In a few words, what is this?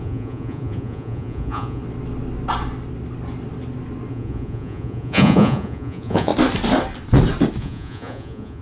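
kitten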